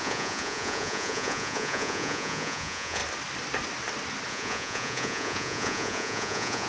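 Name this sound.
rain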